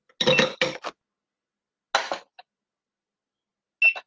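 A few short bursts of kitchen handling noise, clattering and rustling as things are moved on the counter. Near the end there is a brief crinkle as a plastic packet of dried fruit is picked up.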